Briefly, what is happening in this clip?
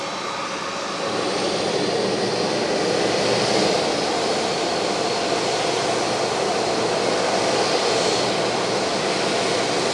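Boeing 767-300 freighter's GE CF6 turbofan engines running as the jet taxis.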